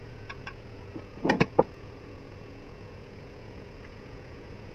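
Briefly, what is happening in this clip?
A spatula clicking and tapping against a glass baking dish as cream is spread over the layer.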